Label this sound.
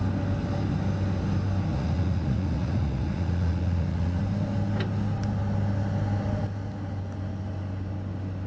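excavator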